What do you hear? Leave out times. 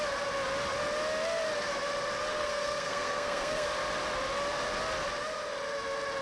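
Motors and propellers of a 250-size FPV racing quadcopter running in flight, picked up by the camera on its body: a steady whine with slight wavers in pitch as the throttle shifts.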